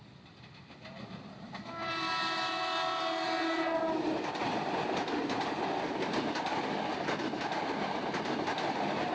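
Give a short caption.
Electric commuter train approaching, its rumble building.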